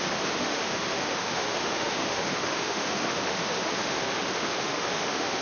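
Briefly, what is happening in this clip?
Heavy downpour of rain, a steady, even hiss that does not change.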